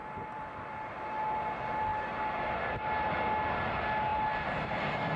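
Boeing 787 Dreamliner's twin turbofan engines at takeoff thrust as the airliner climbs out overhead. The jet noise grows louder over the first second and a half, then holds, with a steady high fan whine on top.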